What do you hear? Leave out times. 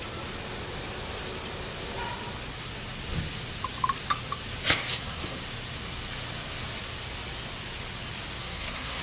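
A hand cutter working through a white PVC sprinkler riser.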